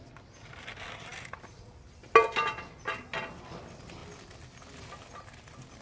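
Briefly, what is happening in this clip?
A puppy yelping.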